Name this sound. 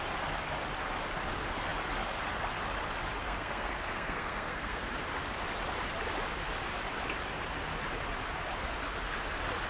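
river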